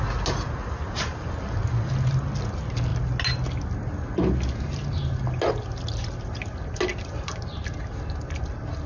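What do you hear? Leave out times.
Pot of water at a rolling boil, bubbling steadily, with several sharp plops and knocks as chicken skins are tipped in from a bowl and stirred with a spoon.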